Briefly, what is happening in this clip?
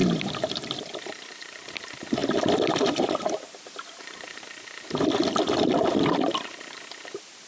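Rhythmic breathing of the swimmer carrying the camera, heard underwater.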